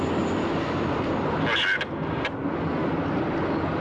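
Engine and road noise of a moving car, heard from inside the cabin. A short, higher burst a little under two seconds in, and a couple of clicks.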